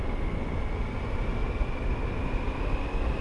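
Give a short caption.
Motorcycle being ridden on the road: the engine runs under a steady rumble of wind and road noise.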